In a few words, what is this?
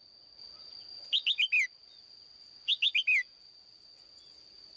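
bulbul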